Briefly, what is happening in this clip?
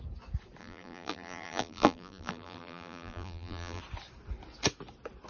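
Cardboard box being cut open and handled: a small safety box cutter scraping along the seal.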